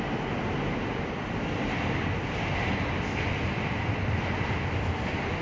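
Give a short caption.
R160A subway car running at speed through a tunnel, heard from inside the car: a loud, steady rumble of wheels on rail.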